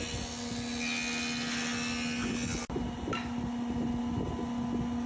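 A woodworking machine running steadily in the workshop, a constant low hum with hiss. The sound changes abruptly twice.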